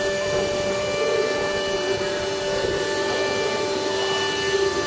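CNC router spindle running at high speed and cutting into a wooden door panel: a steady whine of several held tones over the rough noise of the cut.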